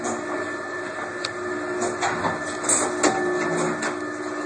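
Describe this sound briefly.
Vintage Otis electric traction elevator running, heard from inside its small cage car: a steady mechanical hum with scattered light clicks and rattles.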